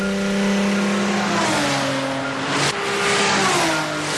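Sports car engine, the Fairlady Z's straight-six, running hard at high revs. Its note holds steady, then falls, jumps back up about three seconds in and falls again.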